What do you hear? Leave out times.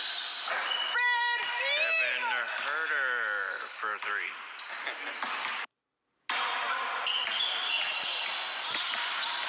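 Basketball bouncing on a hardwood gym floor during a pickup game, with players' voices echoing in the hall.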